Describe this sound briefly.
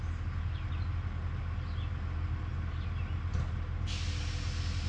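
Heavy diesel truck engine running with a steady low rumble.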